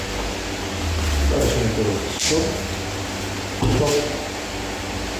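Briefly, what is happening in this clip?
Two grapplers moving and gripping on foam mats.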